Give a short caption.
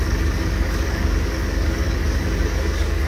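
Scania-chassis ADL Enviro 300 single-deck bus running, heard from inside the passenger saloon: a steady low engine rumble.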